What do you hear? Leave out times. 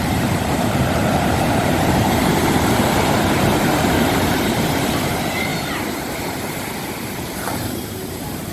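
Storm surf.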